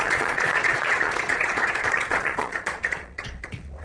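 Audience applauding, a dense patter of many hands clapping that thins out and fades about three seconds in.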